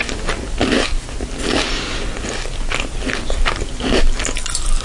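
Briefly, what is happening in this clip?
Close-miked chewing and biting of a marbled cookie brownie, with many small wet mouth clicks.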